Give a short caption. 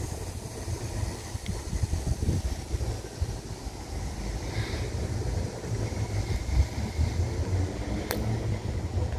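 Steady low outdoor rumble.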